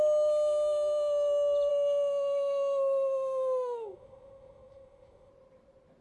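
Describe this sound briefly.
A single long wolf howl.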